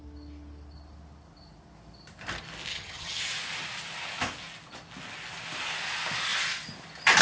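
A glass entrance door opening, with a few clicks and a rushing hiss, then swinging shut with two loud knocks near the end.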